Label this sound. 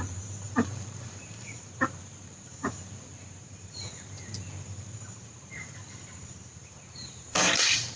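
air rifle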